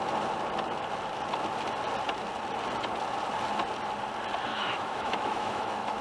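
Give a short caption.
A car driving on a wet highway in rain, heard from inside the cabin: steady tyre and road noise, with a few brief swishes of the windscreen wiper.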